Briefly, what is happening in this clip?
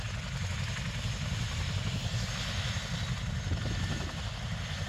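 Boeing CH-47 Chinook on the ground, its tandem rotors turning and twin turboshaft engines running steadily: a dense low beat of the rotor blades under a thin high turbine whine.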